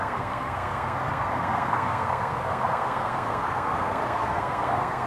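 Steady outdoor background hiss with no distinct events.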